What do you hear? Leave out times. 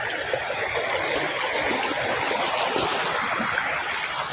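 Shallow, rocky river flowing steadily over stones.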